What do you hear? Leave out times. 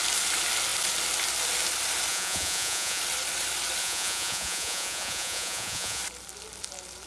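Butter and oil frying with whole spices in a pot.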